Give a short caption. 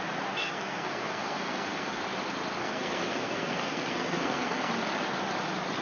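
Steady road traffic: cars, motorcycles and minibuses running past.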